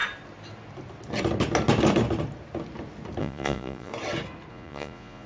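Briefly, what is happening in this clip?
Metal spoon stirring chunks of chicken and vegetables in a sauce in a metal pot: repeated scraping and clicking against the pot in short bouts.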